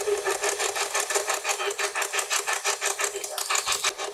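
Spirit Box radio scanner sweeping through stations: a rapid, even chopping of radio static many times a second over a steady tone, with a brighter burst of hiss near the end.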